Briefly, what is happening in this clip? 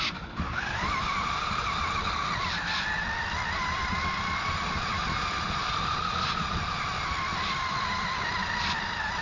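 A toy radio-controlled monster truck's electric motor and gears whine as it drives over grass. The pitch drops and recovers several times as it slows and speeds up.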